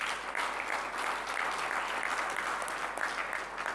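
An audience clapping. It starts suddenly and dies away near the end.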